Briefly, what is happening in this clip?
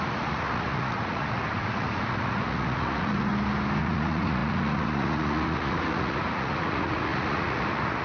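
Steady road traffic noise.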